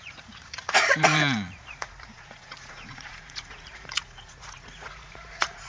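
A man eating, with a head cold. His voice gives a short falling hum about a second in, there is faint chewing, and he gives a sharp cough near the end.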